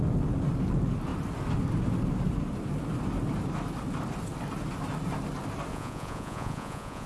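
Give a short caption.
Thunderstorm.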